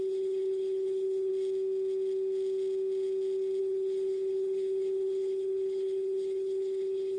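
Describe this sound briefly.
A steady, unchanging hum on one pitch, with a fainter lower tone beneath it and a thin high whine above.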